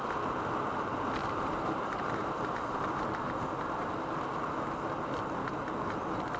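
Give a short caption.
Steady road and engine noise inside a moving car, picked up by a dashcam's microphone.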